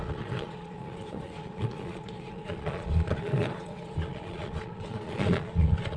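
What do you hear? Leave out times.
Dry clay being crushed and crumbled by hand: scattered small crackles and crunches.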